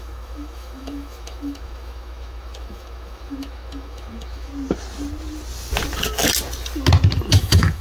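Handling clicks and knocks, a quick irregular run about five and a half to seven and a half seconds in, loudest just before the end, as the heater's power cords and plug are handled. Before that, only a faint steady hum: the tower ceramic heater gives no fan or heating sound when its buttons are pressed, because it is dead.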